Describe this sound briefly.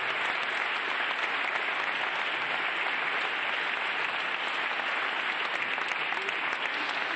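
A large audience applauding, long and steady.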